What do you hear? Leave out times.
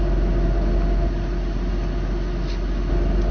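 Steady low hum of a car idling, heard from inside the cabin.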